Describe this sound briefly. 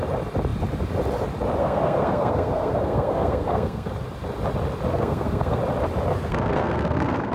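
Wind buffeting the microphone of a camera riding on a moving scooter, over road and engine noise.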